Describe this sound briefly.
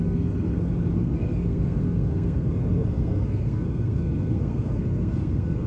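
Steady cabin noise inside a Boeing 737-800 on descent, heard from a window seat over the wing: the CFM56-7B jet engines and rushing airflow make a low, even rumble with faint steady hums above it.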